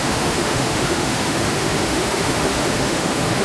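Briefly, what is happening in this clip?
Steady rushing of stream water spilling over rocks, an even hiss with no separate events.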